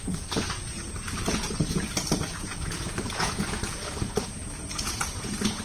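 Shallow muddy pond water splashing and sloshing as men wade through it and grope in the mud with their hands, many short irregular splashes.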